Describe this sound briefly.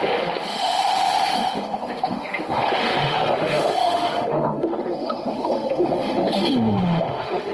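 Underwater sound of a scuba diver breathing through a regulator.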